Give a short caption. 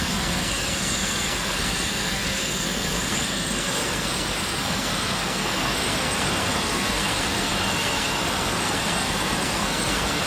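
Jet airliner engines spooling up to takeoff power.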